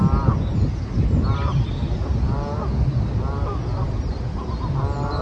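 Geese honking from the water, repeated short calls about once a second, over a steady low rumble.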